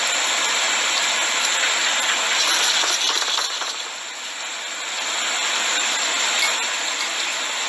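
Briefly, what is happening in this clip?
Three-cup chicken wings sizzling and bubbling hard in a stainless frying pan over a high gas flame as the sauce reduces.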